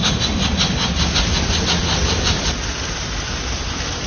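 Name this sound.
model train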